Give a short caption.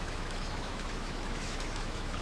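Shallow river running over stones, a steady rushing of water.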